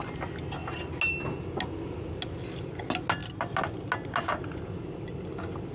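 Tableware clinking as a meal is served: two ringing clinks of bowls or dishes about a second apart, then a quick run of knocks and clinks a couple of seconds later.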